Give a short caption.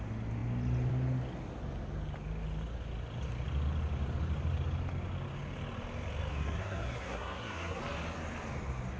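Road traffic: motor vehicle engines running close by.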